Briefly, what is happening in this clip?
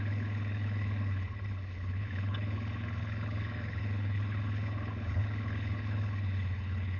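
ATV (quad bike) engine running at low speed.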